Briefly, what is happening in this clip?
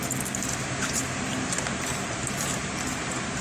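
Plastic tortilla-chip bag crinkling as a hand reaches in for chips, with scattered small crackles and crunches of chips being handled and eaten, over a steady low hum.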